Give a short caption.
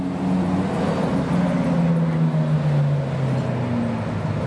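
Sports car engines running and revving.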